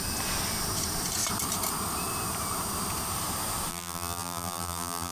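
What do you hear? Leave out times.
MSR Windburner gas stove burning with a steady hiss.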